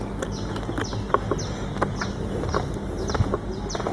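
Birds calling: short, high chirps that fall in pitch, repeated every half second or so, over a faint outdoor background.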